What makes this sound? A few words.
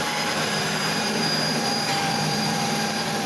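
electric drill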